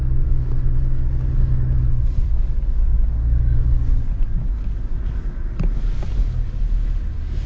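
Chevrolet Silverado 1500 pickup rolling slowly over a dirt track, heard from inside the cab: a steady low engine and road drone whose note drops about two seconds in as the truck slows. A single sharp click comes near the end.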